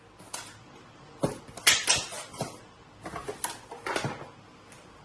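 Cardboard box and packaging being handled: a run of short knocks and rustles, the loudest about one and a half seconds in.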